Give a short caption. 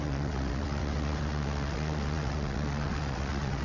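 Cessna 172's piston engine and propeller running steadily in cruise flight: a constant low drone with the rush of airflow over it, heard from a camera under the wing.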